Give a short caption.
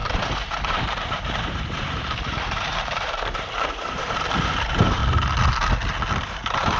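Skis sliding over hard, wind-crusted snow, a continuous scraping hiss that flickers with the texture of the surface, with wind buffeting the microphone underneath.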